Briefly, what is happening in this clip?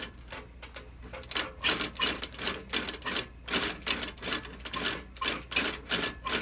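Industrial sewing machine stitching a leather shoe's toe-cap seam, each stitch a sharp click.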